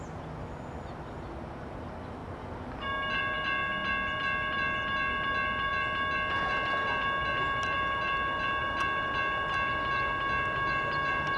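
Railroad crossing warning bells start ringing about two and a half seconds in and keep a steady, continuous ring of several bells over low outdoor background noise. They are the crossing signals activating for an approaching light rail train.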